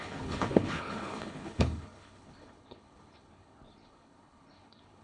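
Hurried rustling of bedding with several sharp knocks and clatters as a man scrambles into bed, ending in a heavy thud about one and a half seconds in. After that the room is quiet, with faint bird chirps.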